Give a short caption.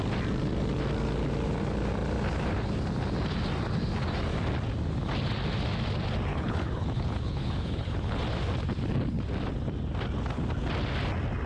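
Motorcycle riding at highway speed, its engine running steadily under loud wind buffeting on the microphone.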